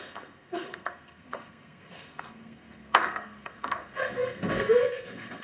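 Irregular scratchy strokes of a drawing or painting tool rubbing across paper, with a short voiced sound near the end.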